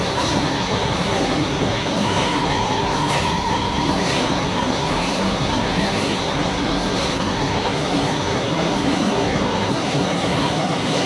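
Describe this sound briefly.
An eight-colour rotogravure printing press running.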